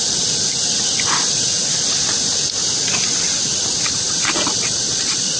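A few short slurping sucks as snail meat is sucked out of the shells by mouth, over a steady high-pitched hiss.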